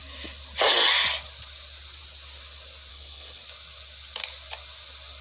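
A short burst of hissing noise about half a second in, then a few faint clicks over a low steady hum.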